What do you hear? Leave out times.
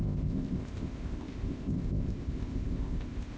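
Steady rain with thunder.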